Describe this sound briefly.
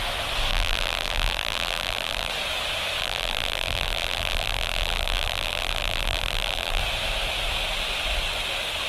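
ATR 72-500's twin turboprop engines running at high power for takeoff, a steady roar of propeller and engine noise, with wind gusting on the microphone.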